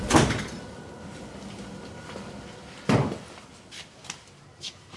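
A door thudding twice, about three seconds apart, the first the louder, then a few faint knocks.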